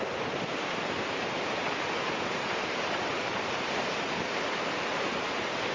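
Steady rush of storm wind and breaking surf on a beach, with wind buffeting the microphone.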